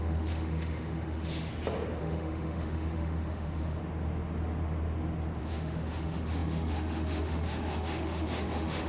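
A couple of sharp clicks as a quick-grip bar clamp is tightened. Then, from about five and a half seconds in, a handsaw cuts a softwood block in rapid, even strokes, with a steady low hum underneath.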